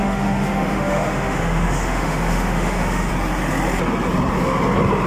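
Backhoe loader's diesel engine running steadily while its bucket digs out earth and broken asphalt from the road, with voices in the background.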